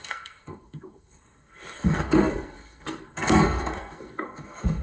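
Wood chisel pushed by hand, paring and scraping the bottom of a shallow mortise in wood, cut for a key lock fastener plate. A few short, irregular cuts come with quiet gaps between them, the strongest about three and a half seconds in.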